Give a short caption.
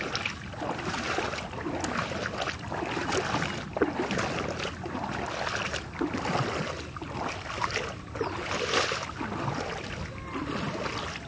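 Water splashing and sloshing in a rain-flooded paddy field, in uneven surges.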